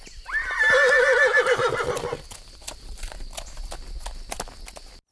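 A horse neighs once, a shaky whinny of about two seconds with a quavering pitch, over a steady clip-clop of hooves. Near the end the sound cuts off abruptly and a dog's voice begins.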